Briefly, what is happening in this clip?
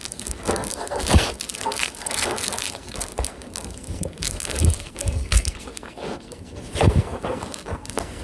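A pitbull-mix puppy chewing and mouthing a plush duck toy up close, panting, with the fabric rustling and crunching and irregular sharp knocks as the toy bumps about.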